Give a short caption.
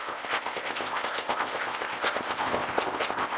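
A rainstorm imitated with hand and body percussion.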